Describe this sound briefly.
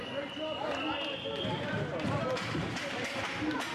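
Many voices shouting and calling over one another at a youth ice hockey game, with scattered knocks of sticks and puck on the ice.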